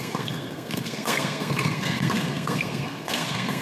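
Badminton rally: the shuttlecock struck back and forth by rackets in sharp cracks about every half second, with short squeaks in between.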